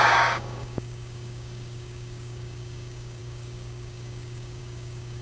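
Audience applause that cuts off abruptly under half a second in, followed by a single click and then only faint tape hiss with a steady low hum.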